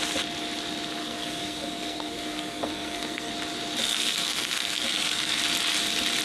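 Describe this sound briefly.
Salmon, sliced potatoes and shimeji mushrooms sizzling in melting butter in a frying pan as they are stir-fried together.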